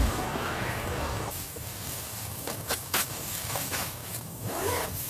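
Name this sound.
wind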